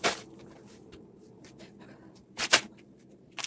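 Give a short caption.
Plastic grocery bags crinkling and rustling as packages are set down on a table.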